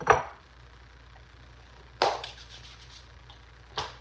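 A few sharp knocks of tableware. The loudest, about two seconds in, is a single clink with a short ring as a metal fork is set down in a ceramic bowl.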